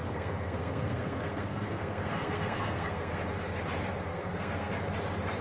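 Heavy diesel engine and hydraulics of a Hitachi KMC870 demolition excavator running steadily under load as its long telescopic boom moves, with light clattering in the second half.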